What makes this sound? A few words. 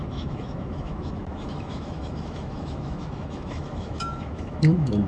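cutlery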